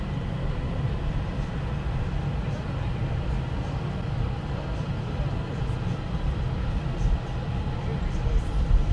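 Steady low rumble and hum of marina ambience, even throughout.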